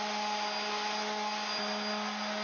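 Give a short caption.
Angle grinder with an abrasive cut-off wheel running steadily as it cuts through square steel tubing.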